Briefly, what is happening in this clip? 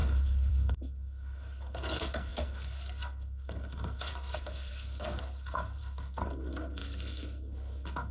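Scattered clicks and light knocks of objects being handled over a steady low hum.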